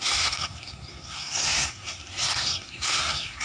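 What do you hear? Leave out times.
Leafy branches and dry twigs rustling in irregular bursts as a bundle is gathered up and dragged over dry stubble.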